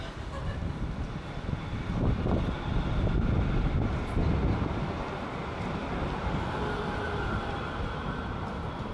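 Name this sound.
tram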